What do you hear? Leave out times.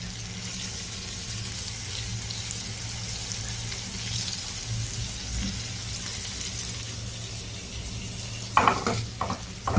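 Onion-tomato masala sizzling as it is fried down in a pan, with a metal spatula scraping and knocking against the pan.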